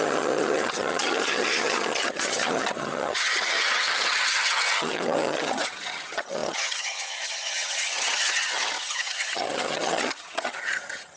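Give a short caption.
Skateboard wheels rolling over rough concrete, broken by sharp wooden clacks of the board popping and landing.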